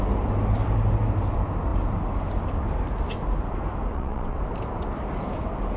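Steady low rumble of motor traffic, its hum holding level throughout, with a few faint ticks above it.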